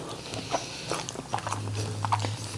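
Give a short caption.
A person faintly chewing a mouthful of lasagna close to a clip-on microphone: small wet mouth clicks and crunches scattered throughout. A low steady hum comes and goes underneath.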